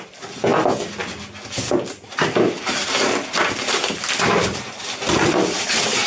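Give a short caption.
Foam and plastic packaging being handled as items are taken out of a box.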